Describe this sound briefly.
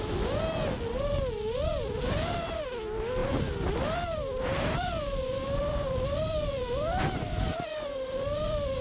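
Black Bolt XBR racing quadcopter's motors and propellers (Cobra 2206 2100kv motors, Gemfan 5045 props) whining loudly, heard from the camera on the quad, the pitch swooping up and down with the pilot's throttle. Wind rush rumbles over the microphone.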